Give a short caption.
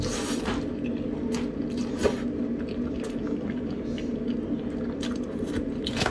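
Close-up eating of braised chicken drumsticks: wet chewing, lip smacks and sticky mouth clicks as meat is bitten and chewed, over a steady low hum.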